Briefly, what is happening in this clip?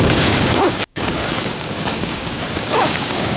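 Gusty wind buffeting the microphone and the tent's nylon fly sheet, with faint rustles and clicks from the tent being handled.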